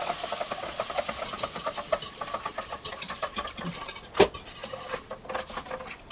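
A whisk beating fast against a pan, working milk into a butter-and-flour roux for gravy, with a quick run of scraping clicks that thins out later; one louder knock about four seconds in.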